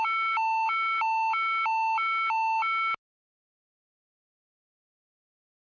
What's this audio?
Hi-Low Sound 1
Siren, Alarm, Emergency